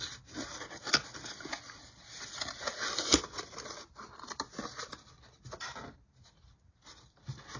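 Small cardboard candy box being torn open and unfolded by hand: irregular tearing, scraping and rustling of thin paperboard, with a quieter pause past the middle.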